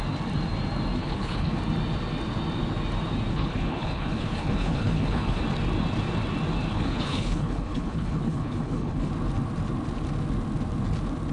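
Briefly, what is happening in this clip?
Bicycle tyres rolling on a tarmac road, with wind buffeting the fur-covered microphone: a steady low rumble.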